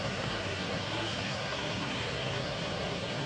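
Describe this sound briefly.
Kubota L3901 compact tractor's three-cylinder diesel engine running steadily while the tractor drives.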